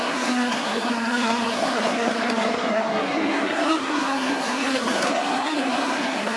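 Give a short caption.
Several Legends race cars with Yamaha four-cylinder motorcycle engines running laps together. Their overlapping engine notes rise and fall repeatedly as the cars lift and accelerate around the track.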